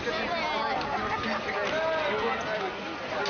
Westnieuwland, Rotterdam, Netherlands - Blaak market. Street preacher
I recorded this during the street market on Saturdays. I walked about 20 meters around Markthal